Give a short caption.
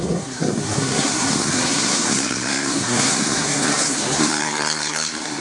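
A pack of motocross bikes racing on sand, many engines buzzing and revving at once.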